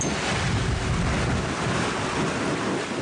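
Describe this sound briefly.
A sailboat's engine running at a steady hum under wind buffeting the microphone and waves splashing in rough sea.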